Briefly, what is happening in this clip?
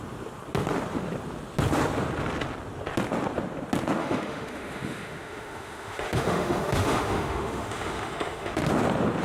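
Aerial firework shells bursting in a display.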